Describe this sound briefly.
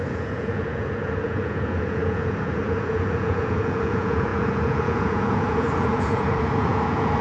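Freight train rolling past.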